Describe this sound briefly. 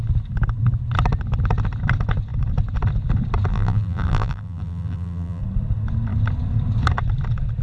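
Vehicle driving slowly over a rough dirt trail, heard from inside the cabin: a steady low engine and drivetrain rumble with frequent knocks and rattles as the vehicle jolts over rocks and ruts.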